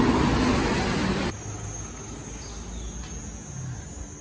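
A steady rushing noise cuts off about one and a half seconds in, giving way to quieter outdoor ambience with a steady high-pitched insect drone.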